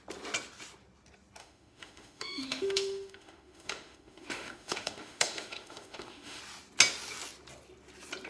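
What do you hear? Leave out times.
Metallic clanks and clicks from a hoverboard go-kart attachment as its frame is handled and adjusted.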